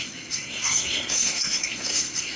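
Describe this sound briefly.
A flock of caged lovebirds calling with short, sharp, shrill chirps, scattered irregularly.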